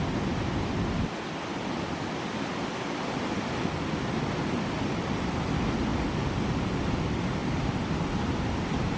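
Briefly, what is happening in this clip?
Waterfall pouring into a river pool: a loud, steady rush of falling and churning water.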